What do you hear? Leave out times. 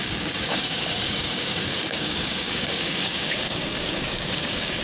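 Sliced smoked sausage and mushrooms frying in butter in a Trangia pan: a steady sizzle with scattered sharp ticks, while a wooden spoon stirs them around the pan.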